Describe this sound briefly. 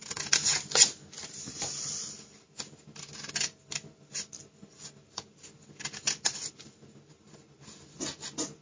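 Small scissors snipping through cardstock: a run of short crisp snips, irregularly spaced, cutting notches into the flaps of a box blank, with the rustle of the card sheet being turned and handled between cuts.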